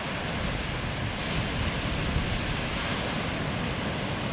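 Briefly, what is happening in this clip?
Ocean surf breaking on the beach: a steady rush of small waves, with wind buffeting the microphone.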